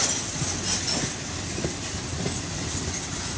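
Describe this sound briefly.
Freight train of boxcars and tank cars rolling past close by: a steady rumble of wheels on rail, with wheel clatter and occasional sharp knocks.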